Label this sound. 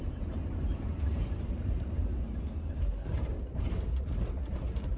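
bus engine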